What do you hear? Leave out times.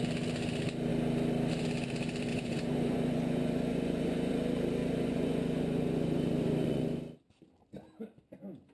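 Pneumatic air tools running.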